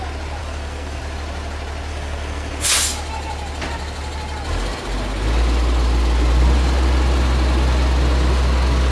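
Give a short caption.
Dump truck's diesel engine idling with its tipper bed raised.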